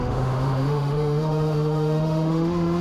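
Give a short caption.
Inside the cabin of a Rover 200 Turbo 'Tomcat' race car at speed.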